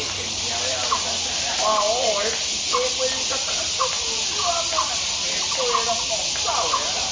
富陽自然生態公園, Taipei City, Taiwan - in the Park
Many elderly people doing exercise in the park, Bird calls, Cicadas cry
Zoom H2n MS+XY